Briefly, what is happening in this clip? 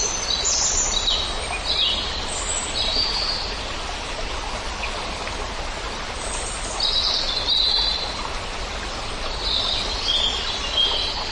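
Birds chirping, with many short calls scattered through, over a steady background hiss.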